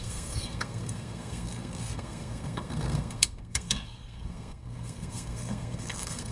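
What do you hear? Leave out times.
Hand tools working on a car's front wheel hub and steering knuckle: a handful of sharp metallic clicks and clinks, scattered irregularly over a steady low hum.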